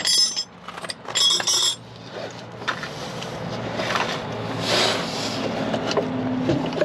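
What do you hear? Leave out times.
Metal parts and tools clinking several times in quick succession while a steering knuckle is handled and fitted back onto the axle. A steady low rumble follows for the rest of the time.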